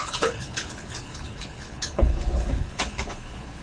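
Orange juice poured from a metal pitcher into a glass, with small clicks and trickling, then drinking from the glass with a low, dull gulping sound from about two seconds in.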